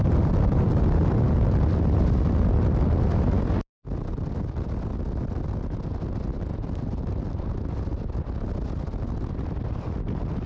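Wind rushing and buffeting over the microphone on a moving motorcycle, with road noise. The sound drops out about three and a half seconds in at a cut, then carries on slightly lighter and thinner.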